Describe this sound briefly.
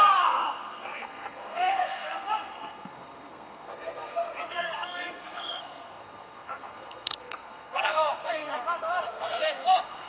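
Players' shouts calling out across the pitch in short, raised bursts.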